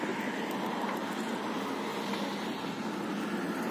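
Steady noise of road traffic passing.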